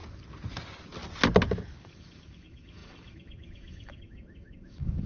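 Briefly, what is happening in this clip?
Fishing gear being handled in a kayak: a few sharp knocks.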